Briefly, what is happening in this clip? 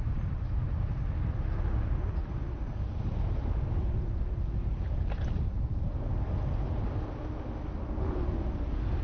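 Wind rumbling on an action camera's microphone while riding a Segway Ninebot Max electric scooter, with the steady noise of the scooter rolling over the asphalt.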